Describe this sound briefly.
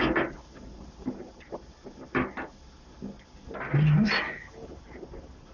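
Irregular light taps and knocks of a hand hammer and tools on galvanized steel sheet flashing: a dozen or so short strikes at uneven intervals.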